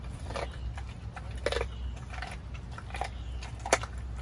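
A pit bull chewing a raw whole chicken, with irregular sharp crunches of bone between its teeth, the loudest near the middle and near the end.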